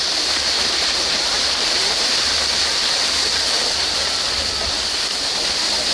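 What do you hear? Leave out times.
Steady hiss of skis sliding over packed, groomed snow as the skiers glide downhill.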